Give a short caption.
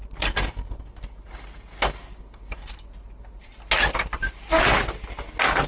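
Wooden horizontal floor loom being worked by hand: a run of separate wooden knocks and clacks from the shuttle, treadles and beater, irregularly spaced.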